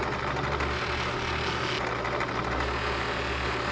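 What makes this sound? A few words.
drill press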